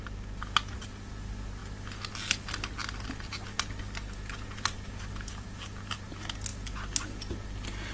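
Scattered small clicks and crackles of fingers handling a plastic LCD monitor housing and its adhesive tape, over a low steady hum.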